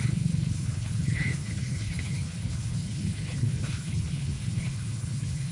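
Short, high, squeaky animal calls in little bursts: a cluster right at the start, another about one and a half seconds in, and fainter ones later, over a steady low rumble.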